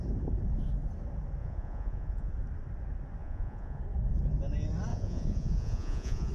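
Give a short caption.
Steady low rumble of a moving vehicle heard from inside the cabin.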